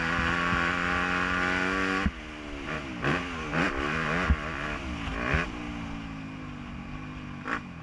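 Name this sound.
dirt bike engine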